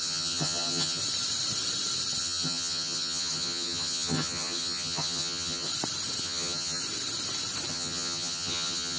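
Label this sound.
insects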